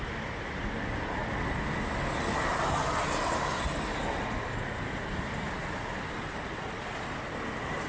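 Steady road traffic noise while driving through town streets: a low engine and tyre rumble, with a short knock about three and a half seconds in.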